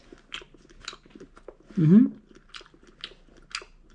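A person chewing a mouthful of japchae glass noodles with beef, with many small clicks of the mouth, and a short hummed "mm" about two seconds in, the loudest sound.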